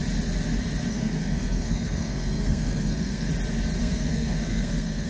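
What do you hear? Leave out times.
Diesel-electric freight locomotive heard from inside its cab, running at idle: a steady low rumble under a constant hiss, with no change.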